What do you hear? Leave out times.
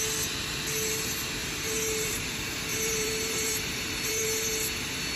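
Dental lab micromotor handpiece running at high speed, its bur grinding a milled zirconia disc.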